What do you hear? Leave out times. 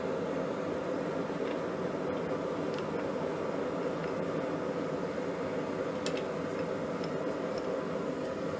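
Steady rushing noise of a forge running, with a few light clicks.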